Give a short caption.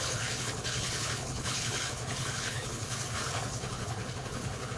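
Water from a garden hose spraying against a van's body, an even hiss with occasional splashes and clicks, over a steady low motor hum.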